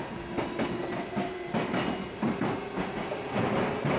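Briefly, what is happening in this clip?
Odakyu 8000-series electric train (car 8109, field-chopper control) under way. Its traction motor and gear whine rises steadily in pitch as it gathers speed.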